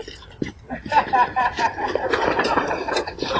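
Indistinct voices of several people talking over one another, starting about half a second in, with a few short knocks before that.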